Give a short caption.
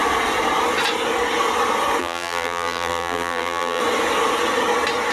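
Firing a steam locomotive.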